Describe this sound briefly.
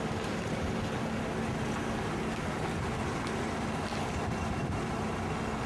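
Steady outdoor noise of motor vehicles.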